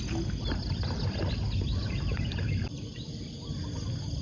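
Outdoor pond-side ambience: a steady low rumble with faint scattered chirps and ticks, which thin out and grow quieter about three seconds in.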